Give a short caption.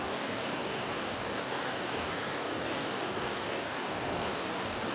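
Whitewater of a mountain river cascading over boulders and small falls: a loud, steady rush.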